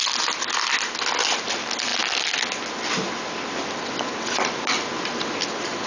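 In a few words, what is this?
foil wrapper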